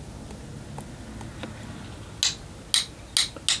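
Round watercolour brush tapped against the handle of a second brush to spatter paint. A few faint ticks come first, then five sharp clicks in the last second and a half, each following sooner than the one before.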